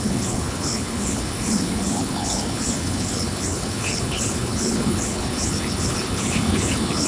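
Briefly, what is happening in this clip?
Insects chirping in a steady, high-pitched pulsing rhythm over a faint low background hum, with a few faint bird calls.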